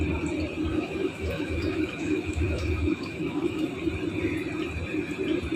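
Breaded nuggets sizzling steadily in shallow oil in a frying pan over low heat, with a fine crackle of bubbling oil.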